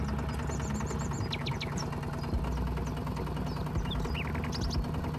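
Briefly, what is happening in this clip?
Tractor engine running steadily with a knocking idle beat.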